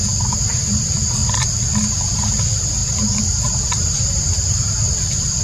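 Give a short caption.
Steady high-pitched drone of an insect chorus, with a low rumble underneath.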